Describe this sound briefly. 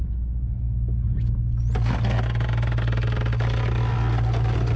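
Kubota KX057-4 excavator's diesel engine running steadily under hydraulic load while its log-splitter attachment grabs and positions a log.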